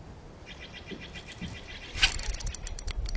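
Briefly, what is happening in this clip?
Spinning reel being cranked with a fine, even ticking.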